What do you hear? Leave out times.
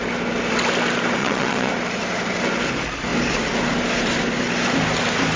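Small wooden motor boat's inboard engine running steadily with a low hum, under a rush of wind and water.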